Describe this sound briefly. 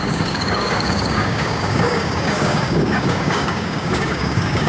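Train of carriages hauled by a Class 20 diesel locomotive rolling past, its English Electric eight-cylinder engine working under power. The coaches' wheels rumble and clatter steadily, and a high whistle climbs slowly in pitch as the train gathers speed.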